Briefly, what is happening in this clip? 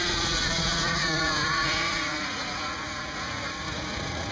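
Off-road racers' engines at full throttle in a sand hill drag, launching up the dune.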